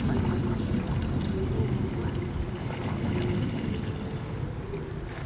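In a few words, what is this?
water splashing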